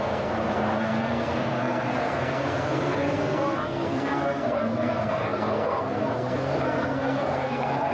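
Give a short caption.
A field of V8 dirt-track saloon cars racing on a speedway oval. Several engines are heard at once, their revs rising and falling again and again as the cars power out of the turns.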